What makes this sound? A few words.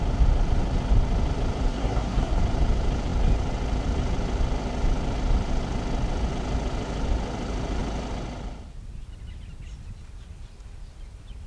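car engine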